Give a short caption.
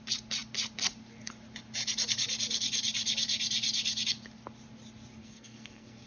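Small piece of 500-grit sandpaper rubbed by hand along the edge of a stripped wooden revolver grip: a few scattered strokes.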